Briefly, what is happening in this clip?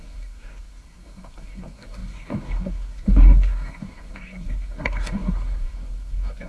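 Paddle strokes and water sloshing against a Sun Dolphin Aruba 10 plastic kayak, picked up by a camera mounted on the bow. A steady low rumble swells into a few heavier low thumps.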